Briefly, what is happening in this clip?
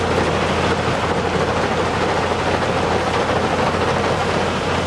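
Heavy diesel earthmoving machinery, a large excavator and dump truck, running steadily: a constant low engine drone with a dense rattling noise over it.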